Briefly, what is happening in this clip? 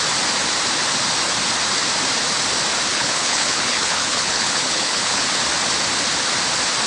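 Steady rushing of a stream, an even hiss of flowing water that does not change.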